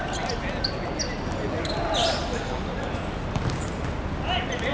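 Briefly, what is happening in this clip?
Players shouting and calling to each other on the pitch, with the sharp thuds of a football being kicked and bouncing on a hard court.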